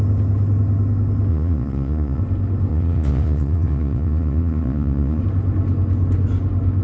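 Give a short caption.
A bus running along the road, heard from inside on the upper deck. There is a steady low engine and road rumble, with occasional light rattles from the body.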